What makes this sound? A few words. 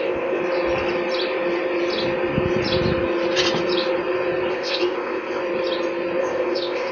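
bird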